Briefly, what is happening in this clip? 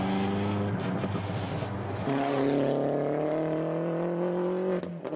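MINI John Cooper Works Coupé Endurance race car's turbocharged four-cylinder engine running hard on track.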